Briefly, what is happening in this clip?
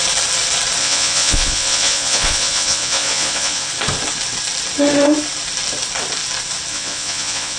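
Broccoli florets sizzling in hot oil in a wok. The sizzle slowly dies down as the pan cools under the load.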